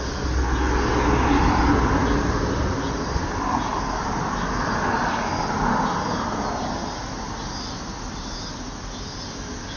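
Cars and vans driving past on a city street, tyre and engine noise swelling and fading as each vehicle goes by. The traffic is loudest in the first half and thins out in the second.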